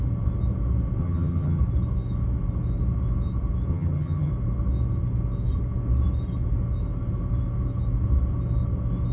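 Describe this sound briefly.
Electric regional train running steadily at speed, heard from inside the carriage: a constant low rumble of wheels on the track with a steady whine from the drive.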